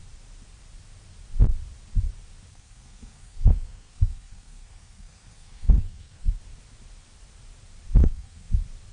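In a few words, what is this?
heartbeat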